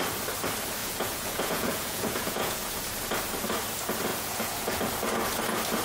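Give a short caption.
Soft rain: many irregular drops tapping and pattering over a faint steady hiss.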